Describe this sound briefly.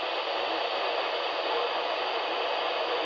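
Midland ER210 weather radio on NOAA weather channel 4 giving out steady hissing static, with no broadcast voice or alert tone coming through.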